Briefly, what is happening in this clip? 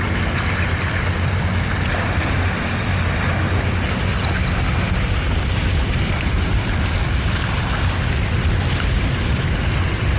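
Wind buffeting the microphone in a steady low rumble, over the gentle wash of shallow sea water around shore rocks at low tide.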